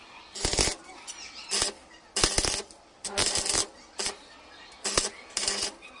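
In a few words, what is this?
angle grinder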